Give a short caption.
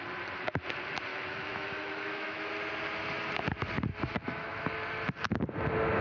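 Sur-Ron electric dirt bike's motor whining and slowly rising in pitch as it picks up speed, over the hiss of the tyres on a wet path.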